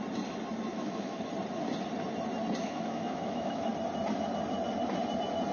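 Diesel locomotive engine running as it draws closer, slowly getting louder, with a few sharp clunks of wheels passing over rail joints.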